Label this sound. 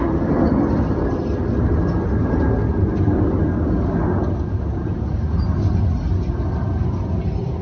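engine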